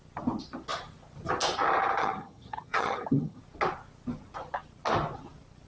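A run of irregular knocks and clicks with rustling, at uneven intervals: a longer rustle about one and a half seconds in and two sharper, louder knocks later on.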